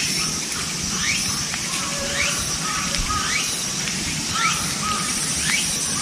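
Outdoor ambience with a repeating animal call, a short note sweeping up in pitch and then holding, about one and a half times a second, over a steady high whine.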